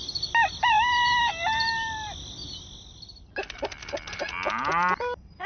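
A rooster crowing, in several held segments, then a busier run of clicking, gliding farmyard animal calls in the second half.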